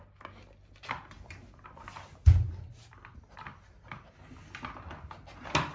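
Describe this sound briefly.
A malamute nosing a stacked plastic puzzle feeder, its spinning layers clacking and knocking as they are pushed around on the floor.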